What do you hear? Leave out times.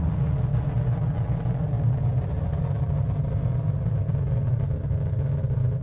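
Space shuttle launch rumble during ascent: a loud, steady low roar of the rocket engines.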